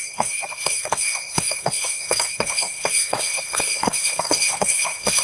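Sleigh bells jingling steadily, with a close run of short, sharp clicks, several each second, among them.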